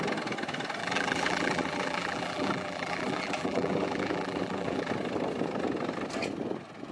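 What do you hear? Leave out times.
Ford 6610 tractor's four-cylinder diesel engine running steadily through a loud exhaust, its note rising and falling slightly.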